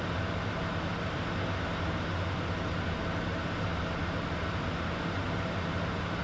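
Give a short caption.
Steady cockpit noise of a Beechcraft Premier 1A business jet in the climb: an even rush of air with a low, unchanging hum underneath.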